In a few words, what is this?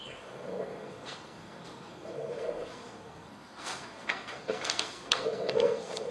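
paper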